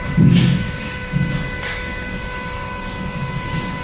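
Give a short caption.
Cloth duster wiping a whiteboard: a few soft rubbing strokes and bumps, over a steady electrical hum.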